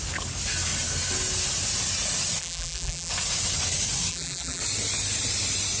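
Steady hiss of water spraying from a hose while a horse is washed.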